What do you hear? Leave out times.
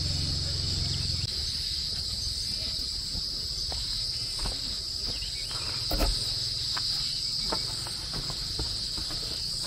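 Steady, high-pitched insect chorus.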